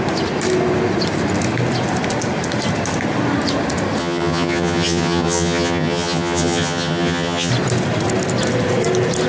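Steady outdoor background with many short, sharp high clicks and chirps scattered irregularly throughout.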